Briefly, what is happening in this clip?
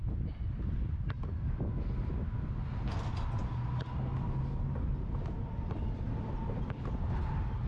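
Wind buffeting the microphone in a steady low rumble, with scattered sharp knocks of a Voit Super Dunk basketball bouncing on a hard outdoor court.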